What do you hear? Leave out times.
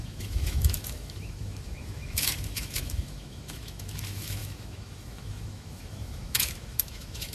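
Leaves and thin twigs rustling and crackling in scattered short bursts as a young monkey climbs and swings through a small tree, over a low steady rumble.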